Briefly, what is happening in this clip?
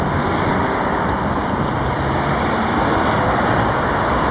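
Street traffic noise with trams running along the road.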